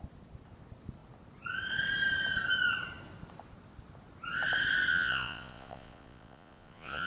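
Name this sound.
vehicle squeal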